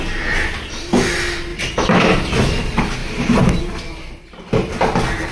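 Glue bottles and packets being handled in a cardboard box: a series of knocks, taps and rustles as items are lifted out and set down, the loudest knock about two seconds in.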